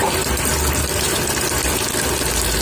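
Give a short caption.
Consul 13 kg top-load washing machine filling: water pours from the inlet into the tub of clothes in a steady stream.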